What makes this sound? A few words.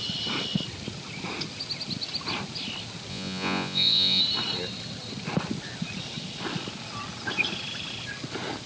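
animal calls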